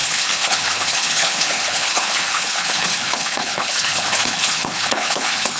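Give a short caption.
Hand trowel scraping and smoothing wet concrete, a gritty wet rasping in repeated strokes.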